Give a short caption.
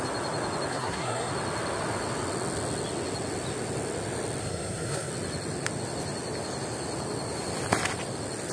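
An insect trills steadily at one high pitch over a steady rushing background.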